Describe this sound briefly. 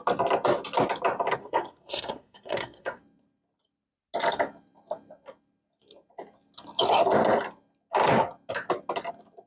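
Hand ratchet clicking in quick runs as two bolts are tightened, pausing between bursts of strokes.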